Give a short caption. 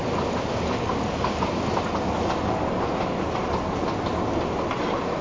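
Steady mechanical rumble with scattered light clicks and clatter in a metro station.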